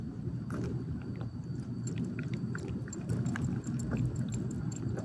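Small dog faintly chewing and licking rotisserie chicken from a person's palm, a string of small clicks and smacks.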